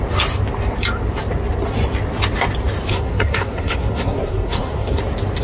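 Close-miked chewing of crispy deep-fried pork skin and rice: faint, irregular crunches and wet mouth clicks from two people eating.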